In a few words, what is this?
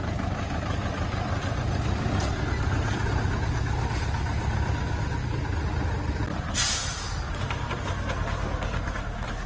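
dump truck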